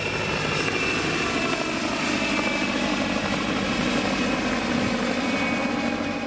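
Mi-2MSB helicopter flying low overhead, its turboshaft engines and rotor making a steady whining rush. It swells up just after the start and falls away near the end.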